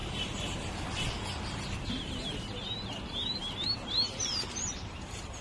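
A caged towa-towa (chestnut-bellied seed finch) singing a quick run of short, curving whistled notes, from about two seconds in until near the five-second mark.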